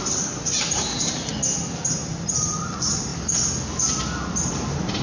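A bird chirping over and over, short high calls about two a second.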